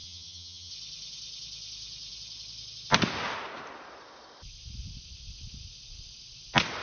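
Two gunshots from a Smith & Wesson Model 500 revolver with a ported 8 3/8-inch barrel, firing .500 S&W Magnum 440-grain lead loads, about three and a half seconds apart: each a sharp blast with a long echo fading away.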